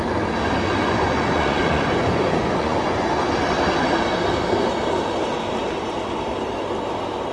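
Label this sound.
passenger train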